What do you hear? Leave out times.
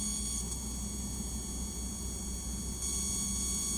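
Steady electrical whine and hum from the light aircraft's intercom audio feed, several high thin tones over a low hum, with no engine heard directly.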